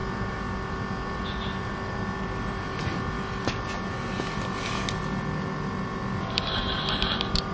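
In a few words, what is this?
bird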